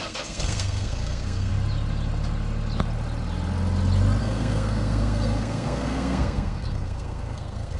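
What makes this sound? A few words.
vehicle engine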